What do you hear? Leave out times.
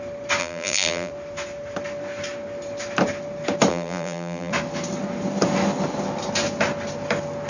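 Porsche 997 plastic side marker and its clip being worked out of and back into the bumper: scattered sharp clicks and taps.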